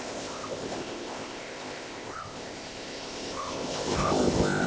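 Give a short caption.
Ocean waves washing ashore.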